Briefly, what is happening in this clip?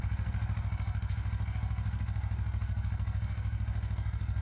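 Ursus C-330M tractor's two-cylinder diesel engine running steadily under load while pulling a plough.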